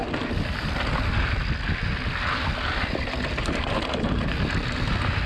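Mountain bike riding downhill on a dirt and rock trail: wind buffeting the camera microphone over the steady rumble of the tyres rolling on loose ground, with a few small rattles and clicks from the bike.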